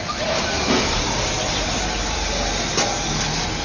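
Low, steady background hiss with no clear sound event, and a faint tick about two and a half seconds in.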